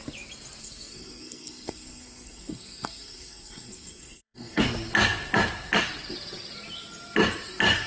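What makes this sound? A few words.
hammering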